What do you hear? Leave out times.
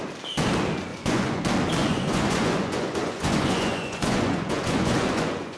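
Mascletà firecrackers going off in dense, rapid volleys of sharp bangs that come in waves.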